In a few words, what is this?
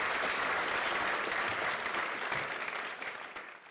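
audience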